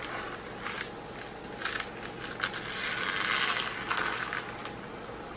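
Plastic protective film being peeled off the glue-coated surface of a diamond painting canvas: a crackling, crinkling peel with a few sharp ticks, swelling for a second or so around the middle.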